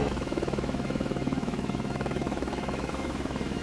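Helicopter flying close by, its rotor chopping in rapid, even beats over a steady low engine hum.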